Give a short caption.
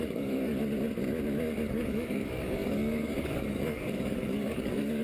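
Yamaha dirt bike engine running under load. Its pitch rises and falls repeatedly as the throttle is opened and closed.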